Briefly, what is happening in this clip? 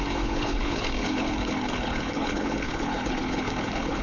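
Dirt bike engine running at low, mostly steady revs, with a few brief knocks.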